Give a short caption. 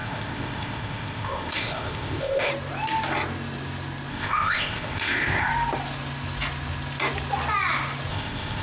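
Vegetables sizzling in a nonstick frying pan as they are stirred with a metal spoon, with several sharp clicks where the spoon strikes the pan.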